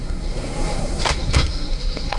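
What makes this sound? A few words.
horse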